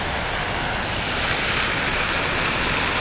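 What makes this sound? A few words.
wind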